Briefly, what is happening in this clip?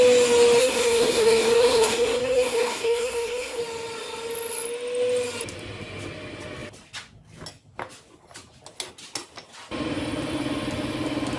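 A miter saw runs with a steady whine while cutting a wooden block.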